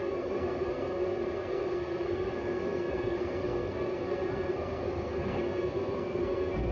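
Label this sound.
train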